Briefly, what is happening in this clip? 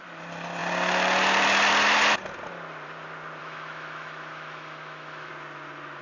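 Ford Focus ST with a Milltek resonated exhaust on the move: the engine cruises.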